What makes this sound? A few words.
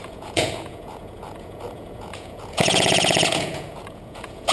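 airsoft gun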